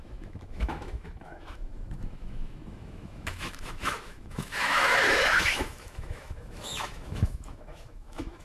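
Large foam packing blocks being handled and lifted off a plastic-wrapped machine: scattered rubbing, rustling and light knocks, with one louder scraping rustle about a second long in the middle.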